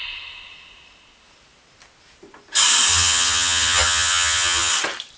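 Bathroom sink faucet running, a steady water hiss that starts abruptly about three seconds in and stops about two seconds later, followed by a few sharp clicks. Before it, another sound dies away over the first two seconds, and a low rumble rises near the end.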